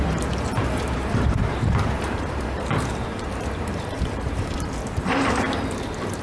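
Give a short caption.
Water poured from a plastic jug onto soil in a plastic planter box, a steady trickle soaking into freshly sown earth, with a few small clicks and drips along the way.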